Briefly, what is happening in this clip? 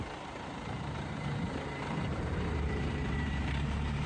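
John Deere 1070 compact tractor's three-cylinder diesel engine running.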